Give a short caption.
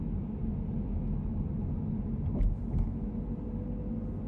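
A moving car's road and engine noise heard from inside the car.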